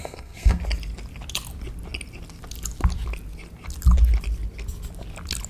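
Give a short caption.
Close-miked chewing and wet mouth sounds of a person eating gumbo with rice. A few sharp knocks and low thumps are scattered through.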